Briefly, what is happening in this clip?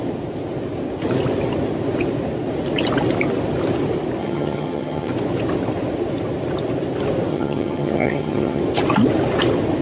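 Steady rush of river water, broken by several sharp splashes as large barbel are handled in the water at the bank.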